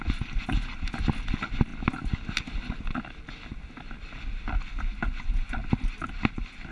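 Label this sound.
camera mount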